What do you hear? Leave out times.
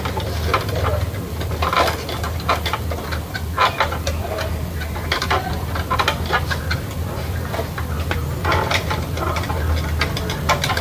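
Irregular clicks and taps of plastic parts being handled while an Epson L210 inkjet printer is taken apart, with a couple of sharper snaps among them, over a steady low hum.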